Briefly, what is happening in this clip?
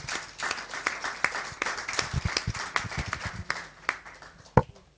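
Audience applauding.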